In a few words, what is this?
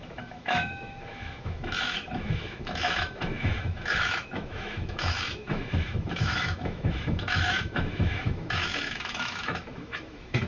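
ratchet wrench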